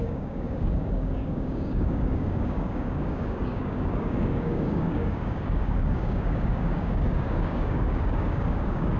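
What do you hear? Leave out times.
Wind rushing over the microphone of a camera riding along on a moving bicycle: a steady low rumble.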